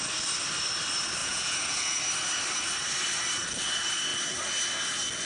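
Hawker Sea Hawk's Rolls-Royce Nene turbojet running as the jet taxis, a steady rumble with a constant high-pitched whine over it.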